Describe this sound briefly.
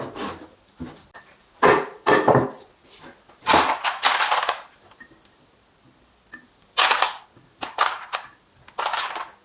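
Screws being handled.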